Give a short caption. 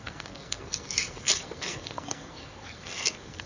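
A man eating cooked boal catfish head by hand: wet lip smacks and chewing clicks.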